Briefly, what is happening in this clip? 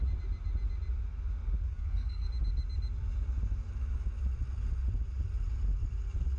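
Heavy wind and road rumble on a camera moving at speed behind a racing motorcycle.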